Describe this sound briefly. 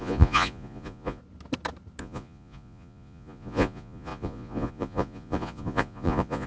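Plastic keycaps being pushed onto the 3D-printed key stems of an HP-86 keyboard: faint, irregular plastic clicks and clacks.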